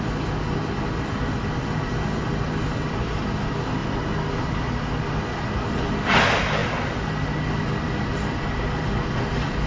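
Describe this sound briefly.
Wellsaw 1316 metal-cutting band saw, with a three-phase motor, running idle with a steady hum.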